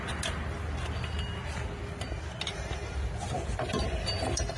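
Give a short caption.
Irregular light metallic clicks and taps of drum brake hardware being handled and fitted by hand: the adjuster, a spring and a shoe going onto the backing plate. A steady low hum runs underneath.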